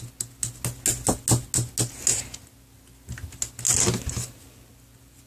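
Bouncy homemade slime being patted and pressed with the fingers, making a rapid run of sharp, sticky clicks, about six a second. After a short pause, a louder cluster of clicks and rustle comes about three and a half seconds in, then it goes quiet.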